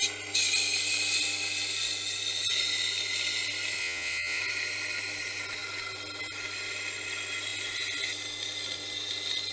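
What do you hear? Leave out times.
Wet grinder running with a knife blade held in a jig against its 400-grit wheel: a steady motor hum under the hiss and whine of steel being ground on the wet wheel.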